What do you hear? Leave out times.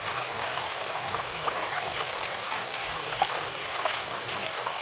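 Steady sound of running water, like a babbling stream, with constant small trickles and splashes. It is the background track of a subliminal audio program.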